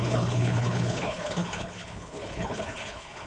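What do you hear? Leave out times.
Electrolux EFLS517SIW front-load washer running with a steady electric hum and rushing water.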